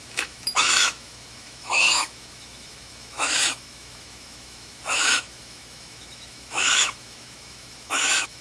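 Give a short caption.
Barn owl nestlings giving their begging hiss.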